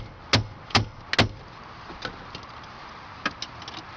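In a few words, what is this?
hammer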